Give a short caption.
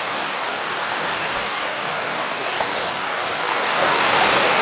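Creek water flowing.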